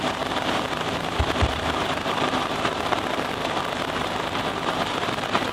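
Cessna 172's piston engine and propeller running, heard inside the cockpit as a steady, dense rushing noise with a faint steady hum, while the plane rolls over grass; two short low thumps about one and a half seconds in.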